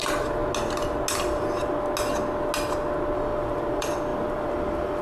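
Metal spoon clinking against bowls as fresh cream is scraped out of a plastic bowl into a glass bowl: about six light taps spread over a few seconds, over a steady hum.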